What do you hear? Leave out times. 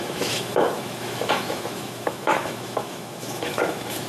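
Chef's knife slicing through raw butternut squash and knocking on a wooden cutting board, one cut at a time at an irregular pace. Some cuts draw out longer as the blade pushes through the dense flesh before it meets the board.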